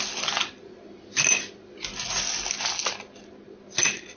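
Metal pie weights being spooned out of a paper-lined tart shell: stretches of loose rattling and scraping, with two sharp, ringing metallic clinks about one and a half seconds in and near the end.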